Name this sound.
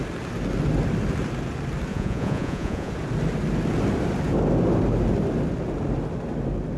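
rumble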